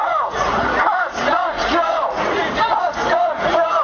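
Crowd of protesters shouting, many voices overlapping at once.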